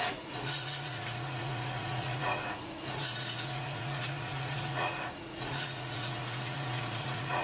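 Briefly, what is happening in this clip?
Milling machine end mill cutting a steel block.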